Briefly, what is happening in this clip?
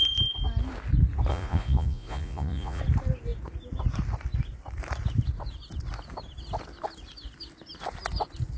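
Chickens clucking.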